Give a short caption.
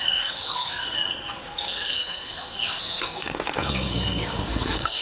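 Wild Bornean white-bearded gibbons calling in a territorial group encounter: many overlapping high, wavering calls with short gliding notes.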